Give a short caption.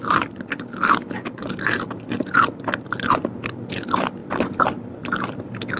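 Close-up crunching and chewing of a crispy fried, battered vegetable cracker.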